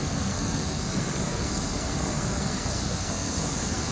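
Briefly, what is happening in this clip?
Aircraft engine noise from a military air base, over a steady outdoor background hum.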